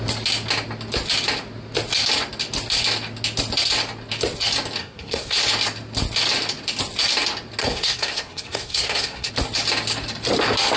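Homemade chain slide hammer jerked again and again to pull a pressed-in fuel injector: steel chain and sliding weight clanking and rattling in sharp metallic jolts, about two a second.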